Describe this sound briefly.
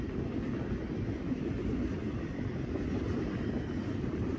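Freight train rolling past, a steady low rumble of railcars on the rails.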